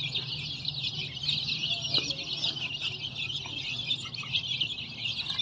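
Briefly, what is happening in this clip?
A flock of dozens of baby chicks peeping continuously, with many high, short chirps overlapping into a dense chatter. A faint, steady low hum runs underneath.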